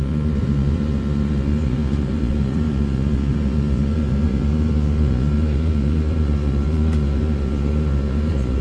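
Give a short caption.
Cabin noise of a Boeing 737-800 climbing after takeoff: the steady, even sound of its CFM56 jet engines and the airflow past the fuselage, heaviest in the low end, with a few steady hums over it.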